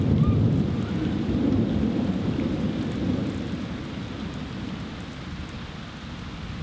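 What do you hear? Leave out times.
Heavy rain pouring down steadily.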